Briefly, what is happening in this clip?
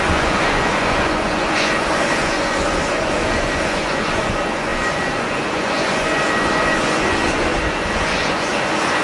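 Boeing 767-300 jet engines running at low taxi power: a steady roar with a constant high whine.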